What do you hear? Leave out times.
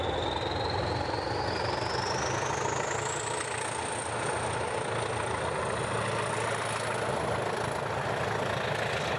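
Pair of Class 20 diesel locomotives under way, their English Electric engines running with a high turbocharger whistle.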